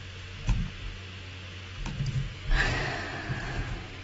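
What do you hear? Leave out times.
Typing on a computer keyboard: scattered keystrokes.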